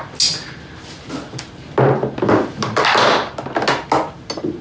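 Food containers being unpacked from a cloth bag and set on a table: a series of short knocks, clicks and brief rustles, the busiest stretch about two to three and a half seconds in.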